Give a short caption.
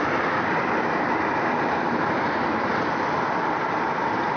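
Steady road and tyre noise inside a car's cabin as it drives along a freeway.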